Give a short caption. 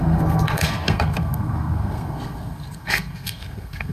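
Small flat-blade screwdriver prying the brittle plastic retaining tabs on the back cover of a Honda Insight Gen1 instrument cluster: a string of irregular plastic clicks and scrapes, with a few louder sharp snaps as tabs pop free and handling noise of the plastic housing.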